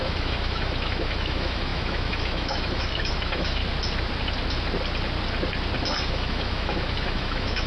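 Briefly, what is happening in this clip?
French bulldog puppy lapping water from a metal bowl: faint, irregular wet clicks over a steady low hum.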